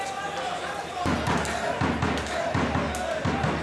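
Players shouting, then from about a second in a run of irregular low thuds, two or three a second, of a football being kicked and dribbled, over a low hum.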